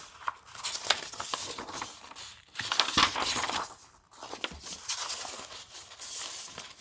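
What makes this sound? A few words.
paper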